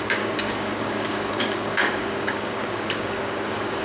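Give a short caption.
Scattered light metallic clicks from a motorcycle lift jack and its safety latch as the jack is worked.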